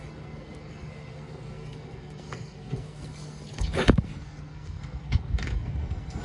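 Steady low hum inside a Jeep CJ7's cab, then several loud, uneven knocks and bumps from about four seconds in, as the recording camera is handled and covered.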